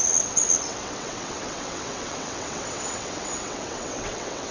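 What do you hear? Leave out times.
Hazel grouse decoy whistle blown close by.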